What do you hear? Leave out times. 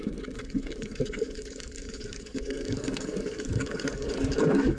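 Muffled underwater sound picked up by a submerged camera: a continuous low wash of water moving around the housing, with faint scattered ticks.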